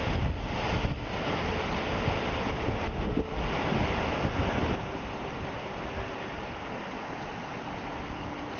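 Wind rushing over the microphone of a camera carried on a moving road bicycle, a steady noise that starts abruptly just after the start and eases a little about halfway through.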